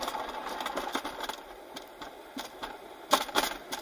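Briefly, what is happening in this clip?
Summer bobsleigh sled rolling down a stainless-steel trough track, its wheels giving a fast continuous rattle that grows louder as the sled gathers speed.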